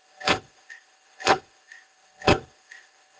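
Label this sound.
clock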